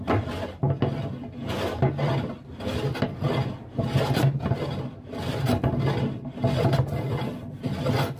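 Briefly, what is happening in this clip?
Stanley No. 5 jack plane shaving a wooden board.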